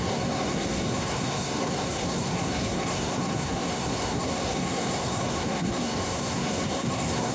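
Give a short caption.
Wheat pouring out of a grain hopper wagon's open bottom doors into the receival pit: a steady rushing hiss.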